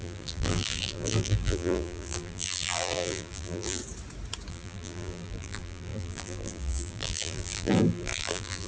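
Washi tape pulled from its roll and torn off, with one longer rip about three seconds in amid scattered light clicks and taps of handling.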